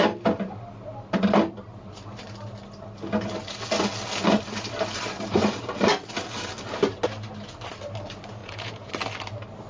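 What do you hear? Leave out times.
Groceries being put away in a fridge and freezer: plastic bags and packaging rustling, with clicks and knocks as items are set on the shelves and in the drawers.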